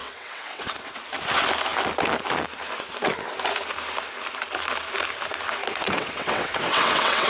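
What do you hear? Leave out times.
Bicycle rolling over a snow-covered dirt track: the tyres crunch and crackle steadily through the snow, with a few sharp knocks from the bike over bumps.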